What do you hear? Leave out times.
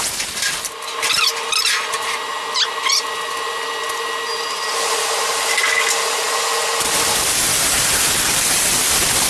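A small grinder with a cut-off wheel running and cutting through the rusty steel of a truck roof panel.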